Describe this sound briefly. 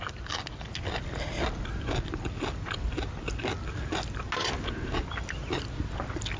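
Close-up eating sounds.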